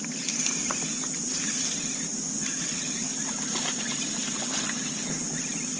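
Steady high-pitched insect buzz, like crickets, over a low steady hum, with faint scattered ticks.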